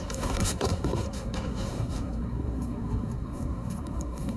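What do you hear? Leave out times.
Cardboard Apple Watch boxes handled and slid against one another: light scrapes and small clicks.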